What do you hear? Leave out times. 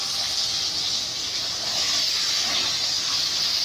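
Broad beans and potato pieces sizzling steadily in hot oil and fried cumin in an aluminium kadai, just after being added to the pan.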